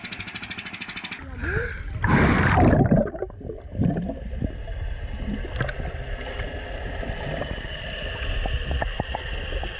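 A small engine runs with a steady, rapid putter above the water; about one and a half seconds in comes a loud splash as the camera plunges under the surface. From then on the sound is muffled underwater: a low rumble with scattered clicks and a faint steady tone.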